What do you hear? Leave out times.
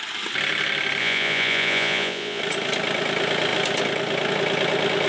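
Kubota L2250 compact tractor's three-cylinder diesel engine running at a steady idle.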